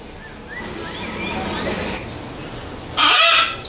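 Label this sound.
parrot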